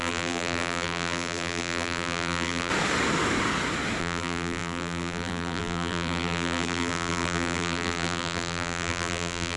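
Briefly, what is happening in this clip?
Surf breaking and washing up a sandy beach.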